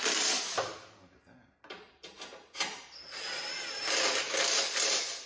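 DeWalt cordless driver running in short bursts, driving the fasteners of a riding mower's deck belt cover. The longest burst is near the end, with a thin whine from the motor.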